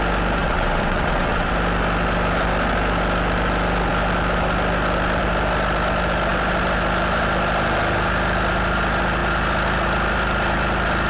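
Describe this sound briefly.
A vehicle's engine running steadily at motorway cruising speed, mixed with wind and road noise. The engine note shifts slightly a couple of times.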